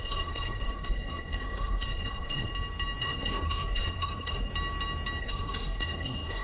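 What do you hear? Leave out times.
Railroad grade-crossing bell ringing continuously with rapid strikes.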